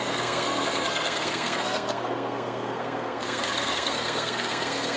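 Cordless DeWalt drill-driver running in two bursts, each spinning up and then slowing as it drives in the small hidden bolts at the front of an Ecotec cylinder head. There is a sharp click near the end of the second burst.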